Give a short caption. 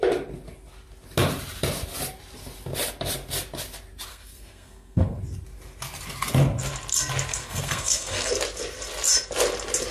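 Dry dog kibble rattling and scraping in stainless steel bowls as a hand stirs it, a dense run of small clicks.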